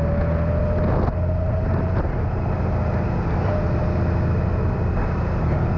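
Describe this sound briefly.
Honda Gold Wing's flat-six engine running under way, with a steady low rumble of wind and road noise.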